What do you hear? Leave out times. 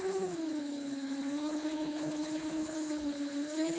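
QAV250 miniquad's brushless motors and propellers whining as heard from its onboard camera, the pitch dipping and rising with the throttle.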